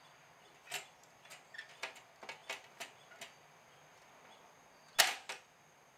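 A hand pop-rivet gun setting a rivet in sheet metal. Several light clicks come as the handles are squeezed, then one sharp, loud pop near the end as the rivet's mandrel snaps off, followed by a couple of small clicks.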